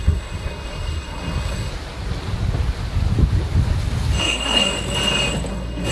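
Wind rumbling on the microphone and sea water rushing past a sailing yacht under way in choppy water. A little past four seconds in, a steady high-pitched squeal sets in on top.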